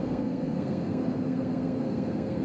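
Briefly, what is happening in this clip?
Airbus A320neo cabin noise on the descent to land: a steady rush of engine and airflow.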